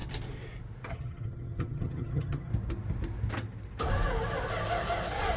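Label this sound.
truck engine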